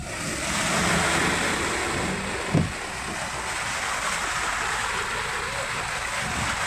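Steady rushing hiss of water churned and sprayed by vehicle tyres ploughing through flood water, heard from inside a car. Two short low thumps come about two and a half seconds in and near the end.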